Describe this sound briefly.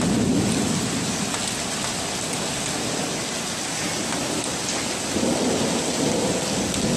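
Thunder rumbling over steady heavy rain.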